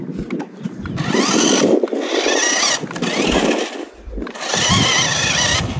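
Toy RC rock-crawler truck's small electric motor and gearbox whining in several bursts of throttle as it drives over sand, the pitch wavering as it speeds up and slows.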